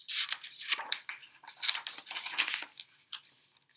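Paper pages of a hardcover picture book being turned, a run of crackly rustling and scraping that lasts about three seconds.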